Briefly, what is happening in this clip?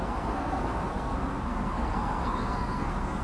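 Steady low outdoor background rumble.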